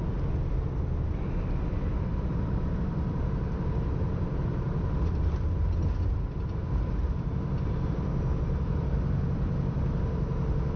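Steady low drone of a semi-truck's engine heard inside the cab, with no distinct events.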